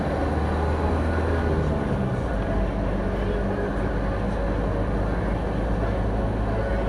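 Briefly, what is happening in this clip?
Truck engine running and tyre noise while driving, heard from inside the cab.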